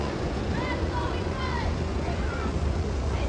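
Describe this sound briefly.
A convertible car driving slowly past, a low rumble under scattered voices of onlookers along the street.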